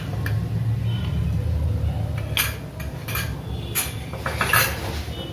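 Light metallic clinks of a steel spoon against steel kitchen utensils: a scattering of short clinks, most of them between about two and a half and four and a half seconds in, over a low steady hum.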